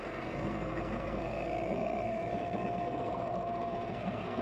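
Small Yamaha two-stroke outboard motor running steadily just after being pull-started, its leg in a test tub of water.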